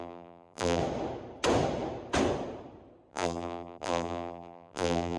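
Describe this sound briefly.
An FN 15 Tactical II, an AR-15-pattern rifle, fired semi-automatically: about twenty single shots in strings of three or four with short pauses between.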